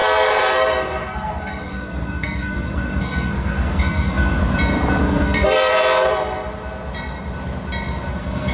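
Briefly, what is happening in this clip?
GE AC44CW diesel-electric locomotive blowing its air horn in the grade-crossing pattern: two long blasts, a short one.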